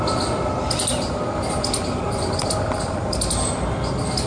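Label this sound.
chirping animal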